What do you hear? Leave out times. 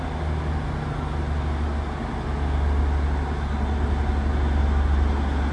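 Northern Class 150 diesel multiple unit pulling out of the platform: its underfloor diesel engines run with a steady deep hum.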